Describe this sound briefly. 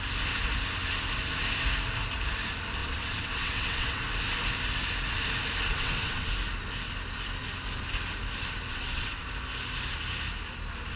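ATV engine running steadily under way on a gravel track, with tyre noise over loose stones and wind buffeting the microphone.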